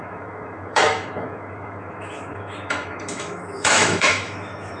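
A black non-stick frying pan knocking against a gas stove's metal burner grate as it is set down: a sharp knock about a second in, a lighter one near three seconds, and the loudest pair of clanks around four seconds.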